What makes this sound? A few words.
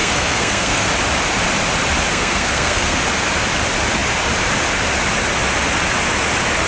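waterfall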